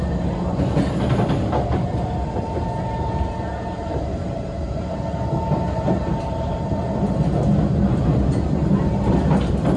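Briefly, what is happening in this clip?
Singapore MRT train running along elevated track, heard from inside the carriage: a steady rumble of wheels on rail with a faint whine that comes and goes.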